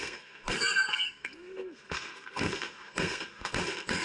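A string of pistol shots, two at the start, then a pause of about two seconds before four more in quick succession. Several shots are followed by the ringing ping of struck steel targets.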